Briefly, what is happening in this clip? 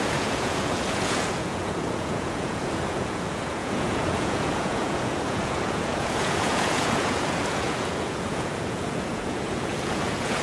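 Small waves washing onto a sandy beach.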